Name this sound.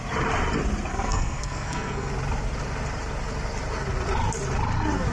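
tractor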